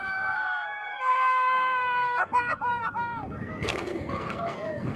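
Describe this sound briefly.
Riders screaming and whooping on a swinging pendulum thrill ride.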